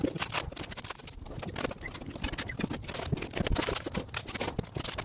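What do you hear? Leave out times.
Dense, rapid clatter of small taps, knocks and scrapes from tiling work: a notched trowel on wall adhesive and hexagon ceramic tiles being set and pressed into place.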